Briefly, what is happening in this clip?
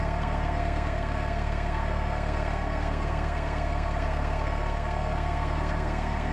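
Valtra N123 tractor's four-cylinder diesel engine running steadily while the tractor drives through deep snow.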